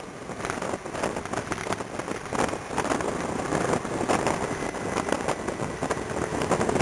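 A motor scooter riding at road speed, its engine and road noise mixed with heavy wind rushing and buffeting over the microphone; the sound cuts off abruptly near the end.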